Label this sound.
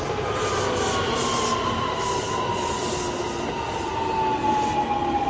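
electric train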